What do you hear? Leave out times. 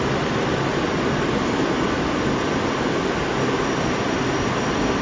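Steady, even rumble and hiss of electric trains in a large station train shed, with a Southern electric multiple unit slowly approaching the platform.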